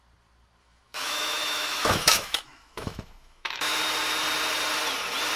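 Ryobi cordless drill boring holes into a painted metal panel plate: a short run about a second in, a few knocks, then a longer steady run with a high whine that dips slightly in pitch near the end.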